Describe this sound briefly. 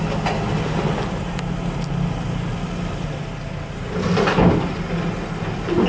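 Crawler excavator's diesel engine running steadily, with a few sharp metal clanks over it.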